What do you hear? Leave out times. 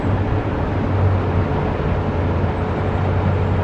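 Truck-mounted boom crane's engine running steadily while hoisting a fishing boat in slings.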